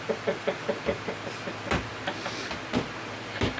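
Muffled closed-mouth laughter, a quick run of short hums about five a second, from a person with a whole bouillon cube in the mouth. It is followed by three sharp clicks in the second half.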